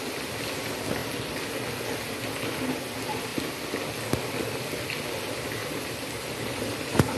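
Chicken and onions sizzling steadily in a frying pan while blended tomato is poured over them, with a light knock near the end.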